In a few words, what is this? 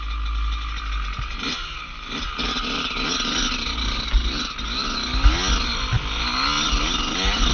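dirt bike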